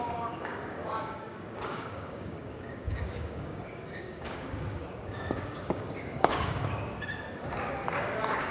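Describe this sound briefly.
Badminton rally: a few sharp racket hits on the shuttlecock.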